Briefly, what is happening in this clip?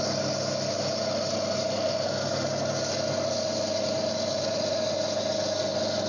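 Gryphon diamond bandsaw running steadily, its diamond blade cutting through the stony skeleton of a Lobophyllia coral.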